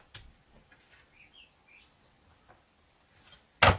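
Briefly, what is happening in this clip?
Small clicks and taps of steel handle pins and a wooden knife-handle scale being handled on a wooden workbench.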